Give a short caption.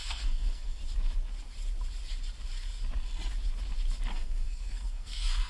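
Short shovel digging into wet, packed sand: a few scraping, crunching strokes of the blade.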